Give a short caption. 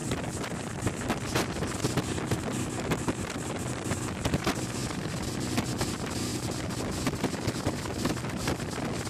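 Outboard motor of a tow boat running steadily at speed, heavily buffeted by wind on the microphone, with the rush of the boat's wake.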